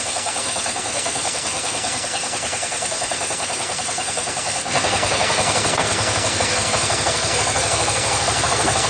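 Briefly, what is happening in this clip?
Engine-driven vertical band sawmill running.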